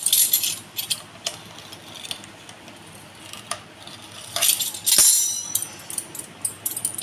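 Small clicks and rustles of hands and a metal pastry-cutting wheel working dough on a wooden board, with one sharp clink about five seconds in.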